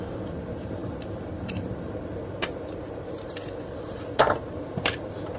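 Handling noise from the plastic switch parts and housing of a vacuum cleaner being taken apart: about five scattered small clicks and taps, the loudest a little over four seconds in.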